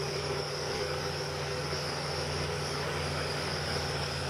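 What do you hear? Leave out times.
Palesse GS12 combine harvesters running while harvesting.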